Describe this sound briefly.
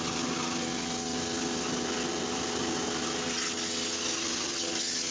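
Pressure washer running steadily, its pump holding a constant hum under the hiss of the water jet striking the concrete floor.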